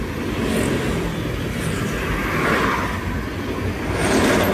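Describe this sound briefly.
Steady road and engine noise inside a moving Daihatsu Terios, a low rumble of tyres on a concrete highway.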